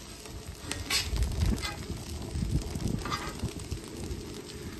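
Metal spatulas scraping and tapping on a flat-top griddle as corn tortillas frying in oil are lifted and folded into tacos: a few short scrapes, one about a second in and another a little after three seconds, over a faint sizzle.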